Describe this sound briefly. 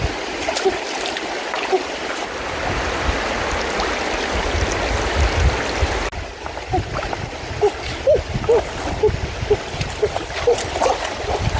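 Shallow stream running over rocks, with many small water splashes and plinks as hands feel about among the submerged stones.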